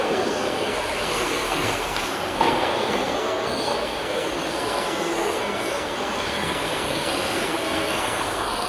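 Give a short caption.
Electric 1/10-scale RC touring cars with 17.5-turn brushless motors racing past, their motors whining up and down over steady tyre noise, echoing in a sports hall.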